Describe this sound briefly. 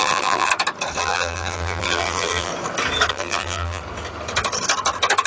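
Motorised coconut scraper running, its spinning head rasping against the flesh of a coconut half pressed onto it, over a steady low motor hum. The scraping comes in uneven bursts as the coconut is turned against the head.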